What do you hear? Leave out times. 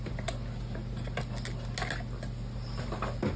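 Paperback pages being handled.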